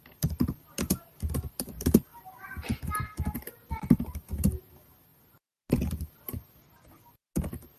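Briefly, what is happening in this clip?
Computer keyboard typing: irregular bursts of key clicks with short pauses between them, as a terminal command is typed in.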